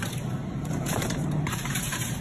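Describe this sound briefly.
Supermarket freezer-aisle ambience: a steady low hum with scattered clicks and knocks from a glass freezer door and phone handling.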